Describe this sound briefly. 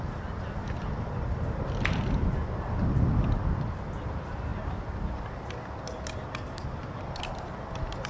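Open-air field ambience: a steady low rumble of outdoor noise with faint distant voices.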